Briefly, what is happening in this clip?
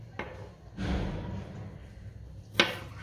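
Chef's knife cutting stacked raw potato slices into thin matchsticks on a countertop.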